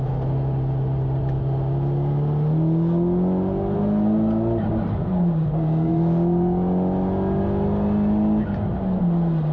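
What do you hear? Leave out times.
Nissan Silvia S13's engine at racing pace, heard from inside the car: the revs climb several times and fall away sharply between corners.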